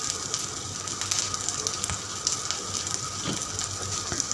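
Hot oil sizzling softly in an iron kadai as ginger paste fries with a bay leaf, cumin seeds and green chillies: a steady low hiss with faint crackles.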